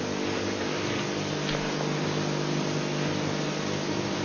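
Steady hiss with a low electrical hum made of several steady tones: the background noise of an old analogue recording.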